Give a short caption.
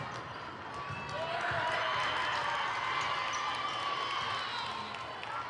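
Indoor volleyball play: the ball being struck and hitting the floor in sharp knocks, with players calling out and a constant din of voices, all echoing in a large hall.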